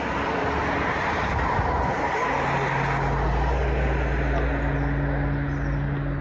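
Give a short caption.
A motor vehicle running nearby.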